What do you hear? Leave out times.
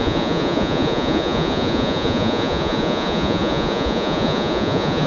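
Jet airliner engines running steadily: an even rushing noise with a constant high-pitched whine over it.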